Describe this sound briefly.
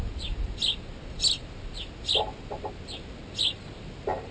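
Sparrows pecking at bread wedged in a tent guy line.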